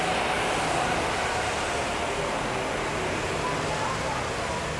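Sodi RT8 rental go-kart driving off on a wet track: a steady hiss of tyre spray and rain under a faint engine whine, slowly fading as it pulls away, with other karts' engines in the distance.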